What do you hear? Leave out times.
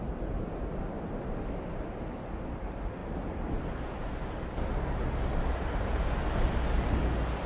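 Outdoor ambient rumble of wind on the microphone, with water washing on a pebble shore.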